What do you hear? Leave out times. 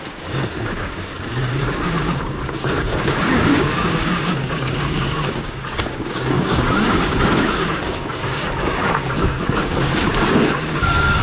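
Home-made electric dirt bike with a Zero ZF75-7 motor being ridden: rushing wind and tyre noise.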